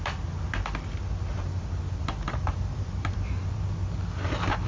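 Scattered sharp plastic clicks and taps from a Dell Inspiron N5010 laptop being handled and tipped up on its edge, then a short rustling scrape near the end.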